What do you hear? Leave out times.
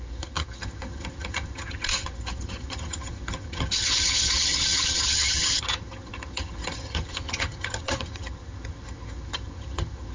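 Small metal and plastic laptop parts clicking and tapping as a heatsink and cooling fan are fitted back into an open laptop.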